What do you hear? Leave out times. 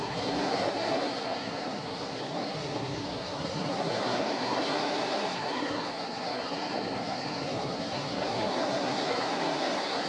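2001 Chevrolet Express 3500's Vortec V8 gasoline engine running after a start.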